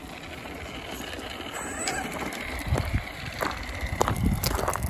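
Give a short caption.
Arrma Big Rock 3S RC monster truck driving down a gravel slope, its electric motor whining faintly and its tyres crunching over loose gravel.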